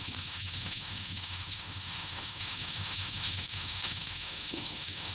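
Soybean and chana dal kebab patties shallow-frying in a little oil on a flat non-stick tawa: a steady high sizzle with fine crackles as the first side cooks.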